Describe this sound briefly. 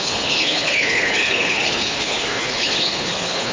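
Birds calling and singing, many short chirps overlapping throughout, over a steady background hiss.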